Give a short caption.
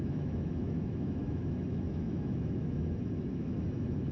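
Cabin noise of an Embraer 145 regional jet in flight, heard beside its rear-mounted Rolls-Royce AE 3007 turbofan: a loud, steady, even low rumble of engine and airflow with a faint high whine held on top.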